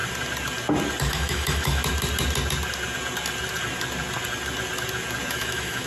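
KitchenAid stand mixer running steadily, its wire whisk beating ermine frosting in the steel bowl. About half a second in there is a sharp knock, then a quick run of clicks for about two seconds, and another knock near the end.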